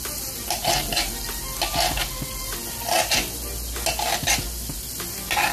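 Chef's knife slicing through an Anaheim pepper and tapping down on a plastic cutting board: a run of uneven cutting strokes, some in quick pairs, over a steady hiss.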